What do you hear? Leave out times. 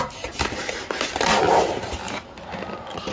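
Cardboard and paper packaging being handled.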